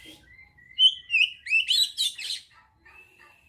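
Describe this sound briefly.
Oriental magpie-robin singing: short bursts of varied, quick whistles and chatters, several drawn-out harsh buzzy notes between them, and brief pauses between phrases.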